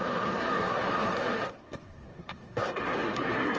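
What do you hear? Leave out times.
Metal lathe running while a twist drill in the tailstock bores into a cold-rolled steel bar: a steady machine sound with a few held tones, in three stretches broken by short pauses.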